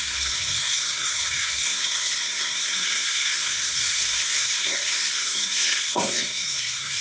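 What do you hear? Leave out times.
Chili paste (sambal) frying in hot oil in a wok, a steady sizzling hiss as it is stirred with a wooden spatula.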